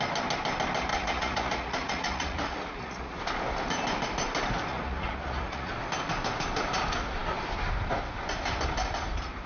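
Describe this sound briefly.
Hydraulic breaker on a Volvo EC380D excavator hammering quarry rock in rapid blows, in runs with short pauses between them.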